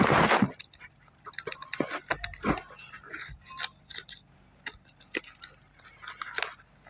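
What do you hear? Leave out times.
Tape-covered paper and plastic crinkling and rustling in irregular bursts, with short sharp clicks, as a handmade paper blind bag is cut open with scissors and its tape-wrapped contents are unwrapped by hand.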